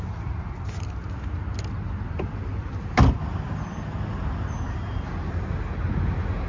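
Steady rumble of road traffic, with one sharp knock about three seconds in.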